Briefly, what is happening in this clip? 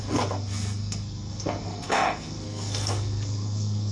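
Hand tools clinking and clicking against the engine's metal case as a wrench works the 13 mm case bolts, in irregular sharp strikes over a steady low hum.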